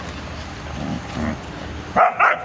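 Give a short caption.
Dogs play-barking while they wrestle.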